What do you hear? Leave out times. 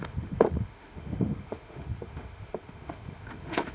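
Irregular plastic clicks and knocks from a white HRC fuse holder's housing and parts being handled and pushed into place.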